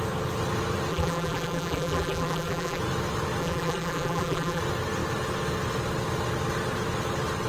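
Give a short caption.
Steady drone of ship's engine-room machinery, a constant low rumble with a steady hum over it.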